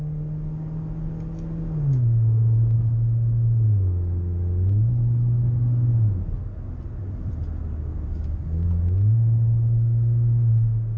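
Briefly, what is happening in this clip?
Hyundai HB20's 1.6 four-cylinder engine, breathing through a new sport-muffler exhaust, revving hard on a run.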